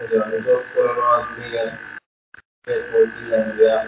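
A person talking over a video-call audio link, with a steady high-pitched hum underneath. The audio cuts out completely for about half a second just past the middle.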